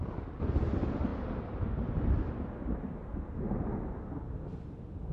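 A long roll of thunder that swells about half a second in, peaks, then slowly rumbles away, over a steady hiss.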